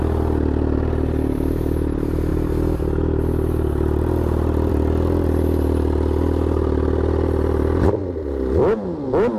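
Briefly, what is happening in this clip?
Suzuki GSX-R 1000 K8's inline-four engine running under way, steady for most of the time.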